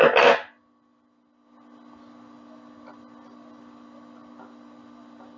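Two quick, loud metallic clanks as the steel wrench and the lathe's change-gear parts are handled, followed by a steady low hum with a few faint clicks as the gear bracket is worked loose by hand.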